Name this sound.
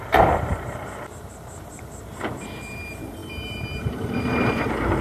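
dump truck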